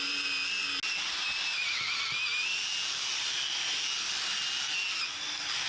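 Handheld power drill spinning a foam polishing pad on a plastic headlight lens: a steady high whine whose pitch wavers slightly as the pad is worked across the lens.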